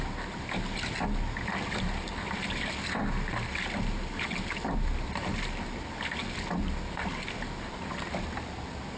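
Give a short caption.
Kayak paddle strokes dipping into calm water.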